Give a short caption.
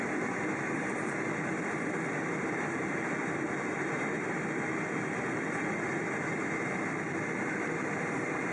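Steady jet engine and airflow noise of a Boeing 777-300, heard inside the cabin beside the wing on its approach.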